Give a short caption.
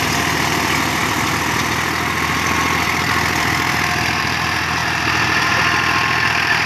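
New Holland Al-Ghazi tractor's diesel engine running steadily under load while driving a rotavator through the soil.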